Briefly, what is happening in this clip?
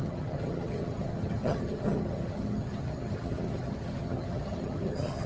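Meitetsu Panorama Car heard from inside its front compartment as it moves slowly: a steady rumble from the running gear.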